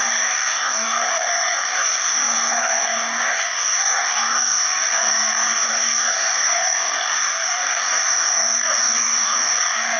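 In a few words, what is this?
frog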